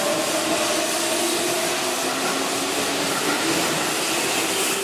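Keihan 7000-series electric train moving along the platform and picking up speed: a steady rumble of wheels and running gear, with a motor whine that slowly rises in pitch.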